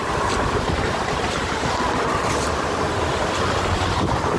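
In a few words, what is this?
wind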